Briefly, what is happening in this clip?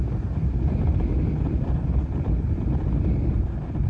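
Strong, gusty wind of tropical-storm force buffeting the microphone in a heavy low rumble that swells and eases with the gusts.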